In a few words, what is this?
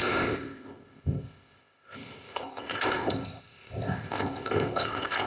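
metal brackets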